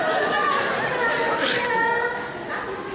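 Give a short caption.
A performer's voice over a stage microphone, with long gliding pitches, and chatter in the hall behind it.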